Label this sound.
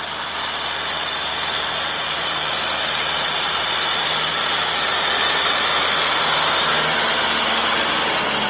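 tractor engine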